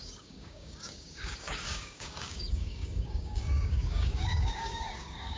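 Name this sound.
rooster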